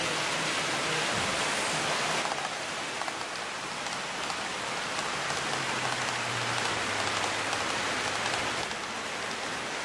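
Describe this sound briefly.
O scale model trains running on a layout: a steady rushing noise of wheels rolling on the rails, with a faint low hum under it, changing in level and tone a few times.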